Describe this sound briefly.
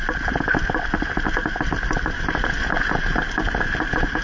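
Mountain bike rolling over a dirt and gravel trail: tyres crunching and the bike rattling with many small knocks over the bumps, over a steady high buzz.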